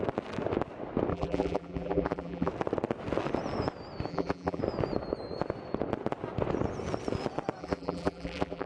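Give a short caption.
Fireworks going off all around in a dense, continuous crackle of bangs and pops, with several high falling whistles at intervals.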